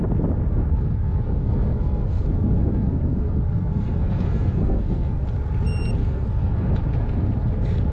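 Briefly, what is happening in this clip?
Wind buffeting the microphone of a bicycle-mounted camera while riding, over a steady rumble of tyres on the road, with scattered faint ticks.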